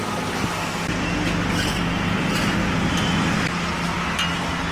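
Steady background noise of a roadside street-food stall: an even hiss over a constant low hum, with a couple of faint clicks.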